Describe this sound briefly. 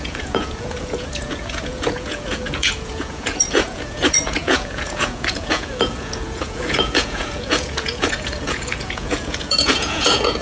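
A wooden spoon and chopsticks clink and scrape against a ceramic bowl of porridge during eating.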